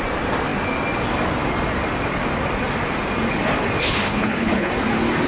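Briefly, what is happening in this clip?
City street traffic: a steady wash of passing vehicles.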